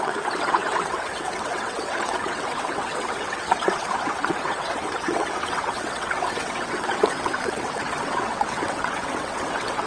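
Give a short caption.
Shallow spring-fed stream flowing over stones: a steady babble of water with frequent small splashes and gurgles.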